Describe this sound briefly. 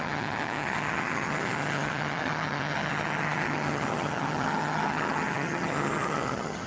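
Road traffic.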